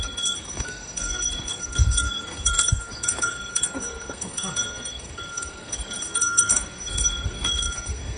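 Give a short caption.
Cowbells clanking steadily on grazing cows, their ringing held at the same pitches with many small knocks.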